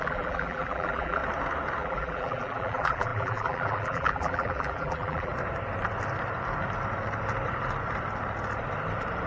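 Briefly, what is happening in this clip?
Large O scale model train running on its track, heard from on board a car: a steady running noise with a steady whine, broken by frequent short sharp clicks.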